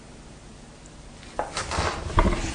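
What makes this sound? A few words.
clothing rustle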